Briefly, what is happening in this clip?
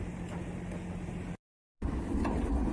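A winch engine running with a steady hum. After a short break, the launching cradle of a wooden boat rolls down the slipway rails, with a low rumble and repeated metal clanks and knocks, as the boat is let down into the water.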